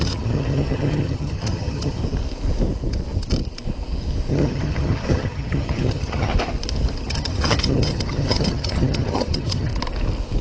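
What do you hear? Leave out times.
Mountain bike riding fast downhill on a gravel trail: wind buffeting the handlebar-mounted microphone over tyres rolling on gravel, with frequent rattles and clatters from the bike.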